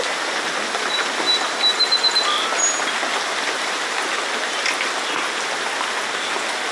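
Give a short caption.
Steady rain falling on a street and lawn, an even hiss of water.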